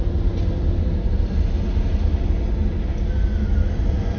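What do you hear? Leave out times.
Hydraulic excavator's diesel engine running steadily under working load, a deep, continuous rumble.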